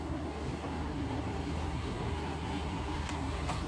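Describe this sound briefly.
Bobcat E17 mini excavator's three-cylinder Kubota diesel running steadily.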